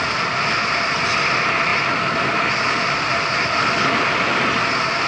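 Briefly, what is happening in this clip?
Kymco Agility City 125 scooter's single-cylinder four-stroke engine running steadily at cruising speed, with road and wind noise.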